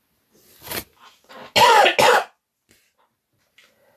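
A person coughing: a faint short sound about a second in, then two loud coughs in quick succession about two seconds in, the first the louder.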